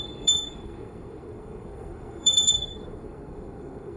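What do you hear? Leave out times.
Geiger counter's beeper giving short, sharp high-pitched beeps at random intervals, each beep one particle detected by the Geiger-Müller tube. About a dozen beeps, some alone and some in quick bunches of two or three.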